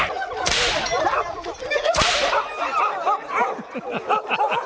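Three sharp whip lashes, two close together at the start and a third about one and a half seconds in, over men's shouts and cries.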